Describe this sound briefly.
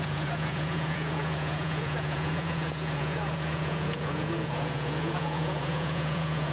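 Lamborghini Gallardo's V10 engine idling steadily, with an even, unchanging note throughout.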